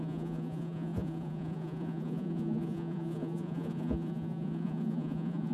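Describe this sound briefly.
Knife cutting raw chicken thighs off the bone on a bamboo cutting board: soft squishing and scraping of the meat, with a few sharp taps of the blade on the board. A steady low hum runs underneath.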